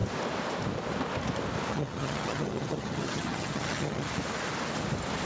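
Strong storm wind rushing and buffeting the microphone in a loud, steady roar of gusts.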